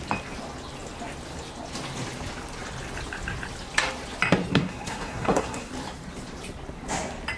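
Dishes and metal utensils clinking and knocking, a cluster of sharp clinks with brief ringing about halfway through, over a steady background hiss.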